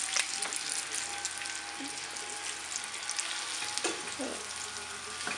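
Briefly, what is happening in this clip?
Flour-dredged pork chops frying in hot olive oil in a stainless steel skillet: a steady sizzle full of fine crackling pops.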